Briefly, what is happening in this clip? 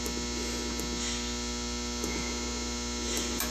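Steady low electrical mains hum.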